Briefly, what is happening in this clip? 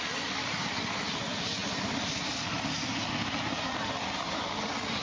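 Helicopter flying low close by: a steady rush of rotor and engine noise.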